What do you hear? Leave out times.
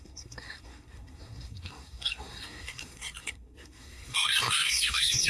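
Groenendael Belgian shepherd dog whining and yelping close by.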